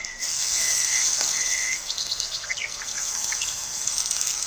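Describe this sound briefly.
Marinated chicken pieces sizzling steadily in hot oil in a nonstick frying pan, with short high chirps sounding over the sizzle now and then.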